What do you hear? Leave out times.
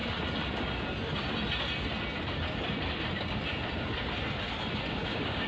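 Passenger train rolling along a station platform, heard from an open doorway of one of its coaches: a steady, even running noise of the wheels on the rails.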